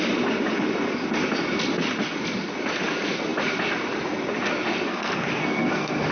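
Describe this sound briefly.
Blackpool Transport 606, an English Electric tram, running along track: a continuous rumble of steel wheels on rail with scattered clicks over the rail joints.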